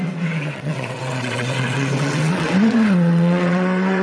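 Škoda Fabia rally car's turbocharged four-cylinder engine approaching at speed on a gravel stage. The engine note rises, dips briefly about three seconds in, then holds a steady high note as the car comes past, growing louder toward the end.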